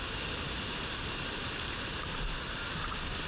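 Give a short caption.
Niagara Falls' water crashing onto the rocks at the foot of the falls: a steady, unbroken rushing of heavy falling water.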